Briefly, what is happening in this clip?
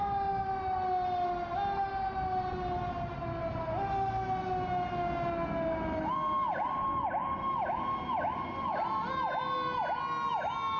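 DC Fire and EMS Truck 10's sirens sound as it responds.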